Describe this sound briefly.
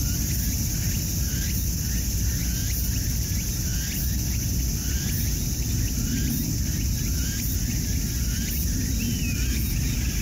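Insect chorus: a steady, high-pitched buzz of singing insects, with short chirps repeating through it over a low outdoor rumble.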